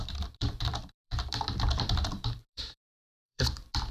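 Typing on a computer keyboard: a quick run of keystrokes in bursts, broken twice by brief spells of total silence.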